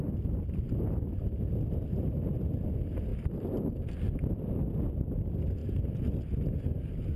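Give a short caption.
Wind buffeting the microphone of a bike-mounted action camera while a mountain bike rides along a rocky dirt singletrack. It is a steady loud rumble, with the bike rattling over stones and ruts.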